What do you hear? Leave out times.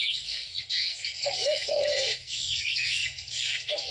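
Aviary birds.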